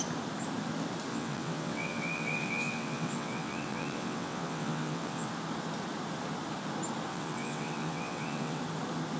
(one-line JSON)
{"title": "Vassar College, Raymond Avenue, Poughkeepsie, NY, USA - Vassar Farm, fresh snow, sunny afternoon, sounds in the woods on a footbridge over a stream", "date": "2015-02-22 13:30:00", "description": "ice falling from limbs, birds, cars nearby", "latitude": "41.67", "longitude": "-73.89", "altitude": "43", "timezone": "America/New_York"}